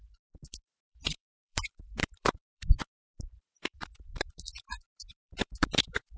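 Scattered, irregular clicks and knocks over a faint low rumble, the loudest knock about three seconds in.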